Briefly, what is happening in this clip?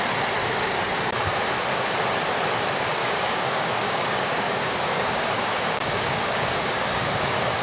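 Mountain stream rushing over stones in a rocky bed, a steady, unbroken water noise.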